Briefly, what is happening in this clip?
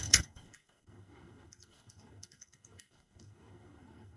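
Computer keyboard typing, faint.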